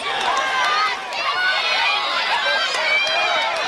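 Football spectators shouting and cheering during a running play: many high, overlapping voices yelling at once, with no single voice standing out.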